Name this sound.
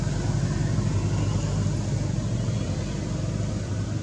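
vehicle engine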